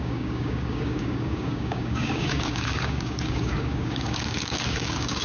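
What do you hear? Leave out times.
Clear plastic bags holding plastic model-kit parts trees crinkling as hands handle them.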